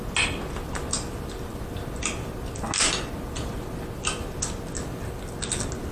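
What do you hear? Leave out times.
Close-miked eating sounds: boiled shrimp being peeled by hand and chewed, heard as scattered short wet clicks, smacks and crackles at an uneven pace.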